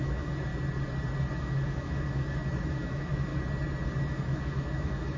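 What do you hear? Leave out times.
Steady low hum of a running blower fan, with a faint constant high whine.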